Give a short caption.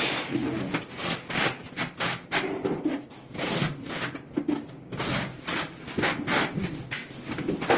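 Irregular scraping and rubbing with scattered short knocks from hand tiling work on a large slab installation.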